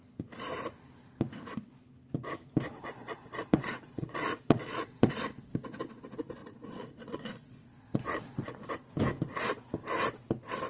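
A red plastic scratcher tool scraping the coating off a lottery scratch-off ticket in many short, quick strokes, pausing briefly about a second in and again around seven seconds in.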